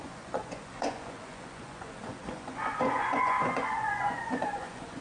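A rooster crowing once, a drawn-out call of about two seconds that sags slightly in pitch at the end, heard faintly. Before it, about half a second in, there are a few light clicks from handling the table parts.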